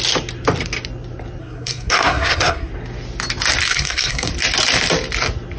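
Metal tongs clicking and a disposable aluminium foil pan crinkling as baked chicken drumsticks are lifted off a foil-lined tray and set into the pan, in about four short bursts.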